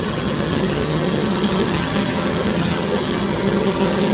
Saint-André, La Hoguette, France - La Hoguette - Abbaye dr St-André en Gouffern
La Hoguette - Calvados
Abbaye de St-André en Gouffern
Les ruches
Normandie, France métropolitaine, France, 9 September 2020